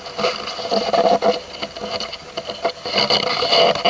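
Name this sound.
rustling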